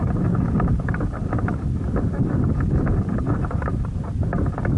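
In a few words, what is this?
wind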